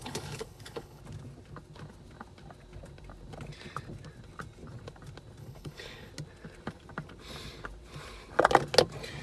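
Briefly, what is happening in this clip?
Small clicks and scrapes of a spin-on oil filter being turned off a diesel engine by hand.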